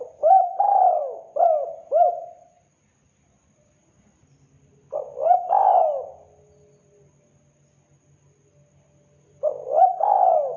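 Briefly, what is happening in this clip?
Spotted dove cooing in six phrases of two to four arched coos each.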